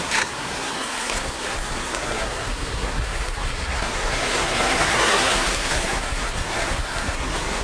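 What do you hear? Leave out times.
Wind noise on the microphone over the steady hiss of ocean surf.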